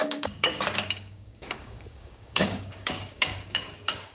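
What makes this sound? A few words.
hammer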